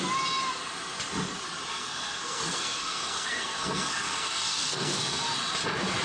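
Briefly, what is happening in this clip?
Steam locomotive pulling away.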